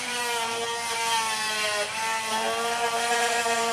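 Angle grinder with an abrasive disc grinding away rock matrix around a fossil, running with a steady whine that dips slightly in pitch about one and a half seconds in as the disc bears on the rock.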